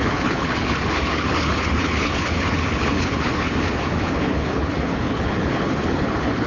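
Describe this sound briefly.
Several Alco diesel locomotives working past in a lashup, their engines running under a steady rumble of wheels on rail.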